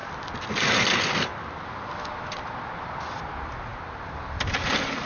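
Concrete blocks scraping as they are pushed and shifted on a table: one rough scrape about a second in, a shorter one near the end, and a few light knocks between.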